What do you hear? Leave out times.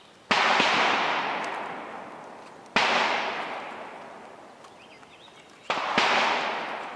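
Gunshots at an outdoor shooting range.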